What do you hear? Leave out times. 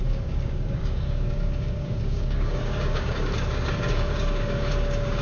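Tractor pulling a Hatzenbichler Vertikator tine harrow and seeder with a Cambridge roller.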